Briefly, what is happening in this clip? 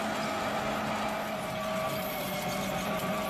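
Trenching machine running steadily as it digs, a continuous engine drone.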